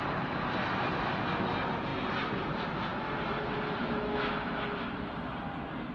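Boeing 777 airliner passing low overhead on approach with gear down: the steady rumble and rush of its twin jet engines, with a faint steady whine coming in about halfway through and the sound easing a little near the end as it moves away.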